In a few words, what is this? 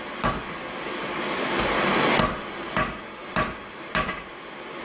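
hammer and anvil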